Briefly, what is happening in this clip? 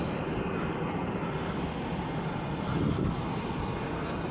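Jet airliner's engines running at a distance as it taxis, a steady even noise with no separate events.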